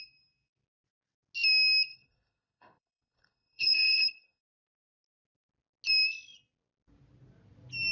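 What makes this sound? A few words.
buzzer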